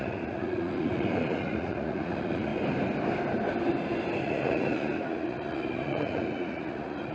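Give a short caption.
Double-stack intermodal container train rolling past at close range: steady wheel-on-rail rolling noise from the container cars, with a thin sustained tone running underneath.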